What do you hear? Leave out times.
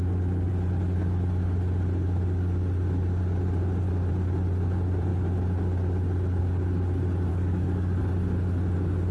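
Steady drone of a De Havilland Canada Dash 8-400's Pratt & Whitney Canada PW150A turboprop engine and six-bladed propeller at climb power, heard inside the cabin: a deep, even hum with higher overtones.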